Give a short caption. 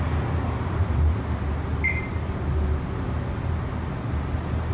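Desktop PC starting up.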